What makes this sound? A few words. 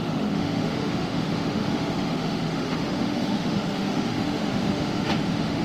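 backhoe loader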